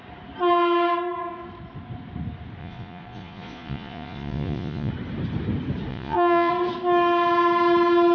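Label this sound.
train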